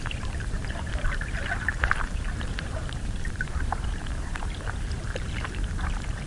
practically no living creatures...some drone-buzz from the city